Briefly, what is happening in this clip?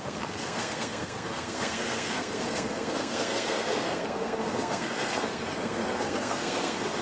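Double-stack intermodal freight cars rolling past at close range: a steady rumble and rattle of steel wheels on rail, with repeated clacks as the wheelsets go by.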